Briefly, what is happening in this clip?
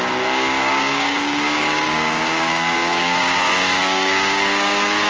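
Honda Civic Type R's turbocharged 2.0-litre four-cylinder making a full-throttle dyno pull. After a low steady rumble.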